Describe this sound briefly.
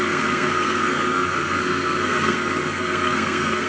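A few clicks of the controls.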